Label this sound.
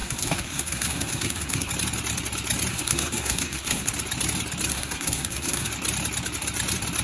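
radial engine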